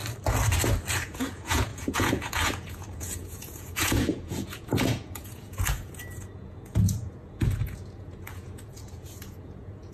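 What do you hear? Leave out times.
Large kitchen knife cutting through a raw red cabbage on a wooden cutting board: crisp crunching and crackling of the tightly packed leaves as the blade goes through, with sharp knocks as it meets the board.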